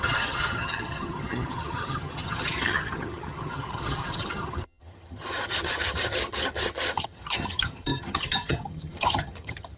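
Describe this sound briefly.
Hands crushing a pile of brittle curled shavings, a dense continuous crackling crunch.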